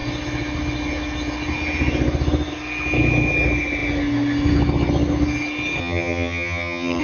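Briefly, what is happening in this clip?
Electric hand mixer running at a steady speed, its beaters churning thick cake batter in a glass bowl: a constant motor hum and whine over an uneven low rumble from the beaters moving through the batter.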